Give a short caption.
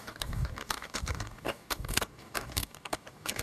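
Irregular small metallic clicks and taps of screws being fitted by hand into a backrest's aluminium mounting bracket.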